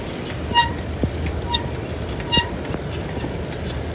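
Bicycle ridden along asphalt: steady tyre and wind noise, with a short ringing ping three times, about a second apart.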